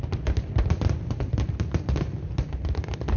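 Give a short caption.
Large aerial fireworks display in full barrage.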